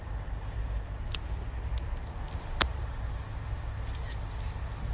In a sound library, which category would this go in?
Soundscapes > Indoors